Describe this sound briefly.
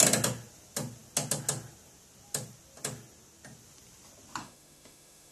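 Detented rotary knobs on a Tektronix 2225 oscilloscope being clicked through their positions: a quick, irregular run of about a dozen sharp clicks, some in close pairs and triplets.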